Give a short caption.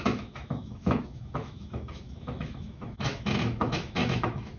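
Irregular clicks and knocks of hands working at a blue plastic electrical box set in drywall.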